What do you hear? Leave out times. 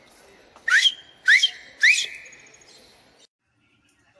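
Whistle blasts.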